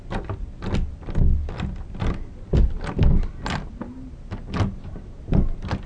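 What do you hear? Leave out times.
A string of irregular knocks, clicks and thumps, some sharp and light, a few heavier, with no steady rhythm.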